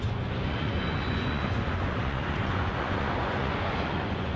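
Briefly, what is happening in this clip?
Double-stack container cars rolling past, steel wheels running on the rails.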